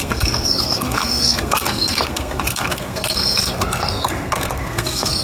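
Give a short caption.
Pigeons' beaks pecking grain from clay feed pots and a plastic tray, a fast, irregular clatter of small taps. Short high bird chirps repeat through much of it.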